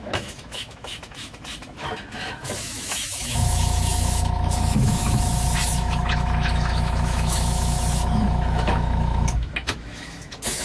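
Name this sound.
air compressor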